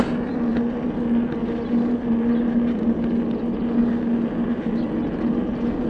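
Electric mountain bike's motor humming at a steady pitch under pedal assist on a climb, over the rush of tyres on a dirt path. A single sharp click sounds under half a second in.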